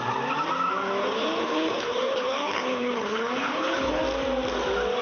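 Two drift cars sliding in tandem with tyres screeching continuously. Their engines are held at high revs, the pitch wavering up and down as the drivers work the throttle through the slides.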